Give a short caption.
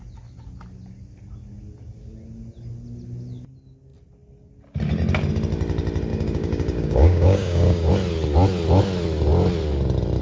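A 43cc two-stroke engine on a pole hedge trimmer being pull-started on its recoil starter.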